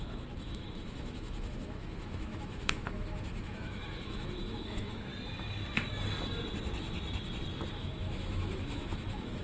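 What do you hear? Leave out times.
Oil pastel rubbing and scratching on drawing paper as an area is coloured in, faint, with a few sharp clicks.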